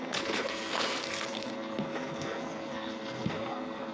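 A bass released over the side of a boat splashing into the water about half a second in. Two sharp knocks on the boat follow, over a steady hum, with birds chirping near the end.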